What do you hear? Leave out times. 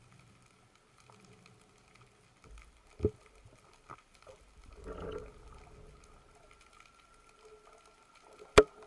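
Underwater sound picked up through an action camera's housing during a spearfishing dive. It is mostly quiet.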